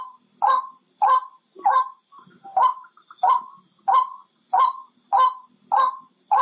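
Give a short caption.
White-breasted waterhen calling.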